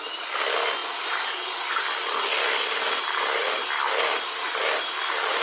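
Moulinex electric hand mixer running at a steady speed with a thin motor whine, its beaters whisking cake batter in a plastic bowl. The swishing swells about twice a second as the beaters are swept round the bowl.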